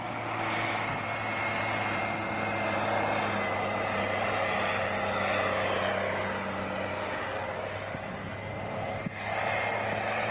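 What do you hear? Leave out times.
Vintage farm tractors' diesel engines running as they drive past in a line along a road.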